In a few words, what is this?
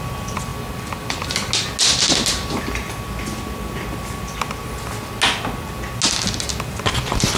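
cat kibble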